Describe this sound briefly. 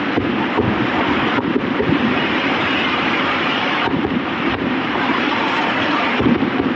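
Aerial fireworks going off: a dense, unbroken stream of bangs and crackling.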